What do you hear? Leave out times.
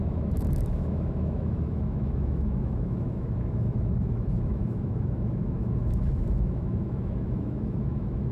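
Steady low rumble of a car's engine and tyres on the road, heard from inside the moving car's cabin. A few brief knocks sound over it.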